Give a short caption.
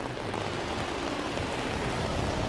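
Steady heavy rain, heard from under a hand-held umbrella.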